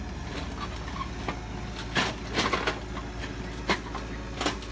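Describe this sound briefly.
Kubota U35 mini excavator's diesel engine running steadily under load as it climbs steel loading ramps onto a truck bed.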